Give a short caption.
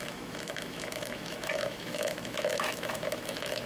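Hot water trickles from a kettle through a drip-bag coffee filter into a glass pitcher packed with ice, with many small sharp crackles and drips as the hot coffee hits the ice.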